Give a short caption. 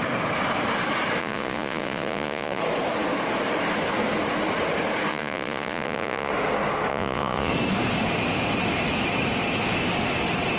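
Trains running past a station platform: a loud, sustained rushing rail noise.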